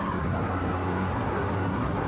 Contención Island Day 77 inner southwest - Walking to the sounds of Contención Island Day 77 Monday March 22nd
The Drive Moor Crescent High Street
Baskets bulging the honeybees are dusted yellow with willow pollen
In the dip road sounds pass above me a robin sings
The ground is wet mud and puddles from rain and melting snow